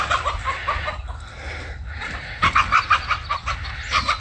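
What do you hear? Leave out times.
Chickens clucking in scattered bursts as a puppy runs among them.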